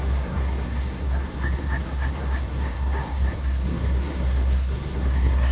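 Wild turkeys calling: a run of short, quick, high notes about one and a half seconds in, over a low rumble.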